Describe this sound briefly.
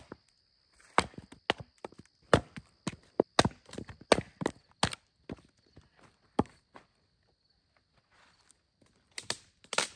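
Hatchet splitting firewood on a log chopping block: an irregular run of sharp chops and cracks of splitting wood.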